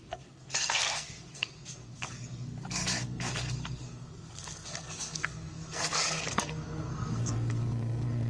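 Gritty scraping and pouring of sand as a plastic toy excavator bucket scoops and drops it into a plastic toy dump truck bed, in several short rushes, over a steady low hum that grows louder near the end.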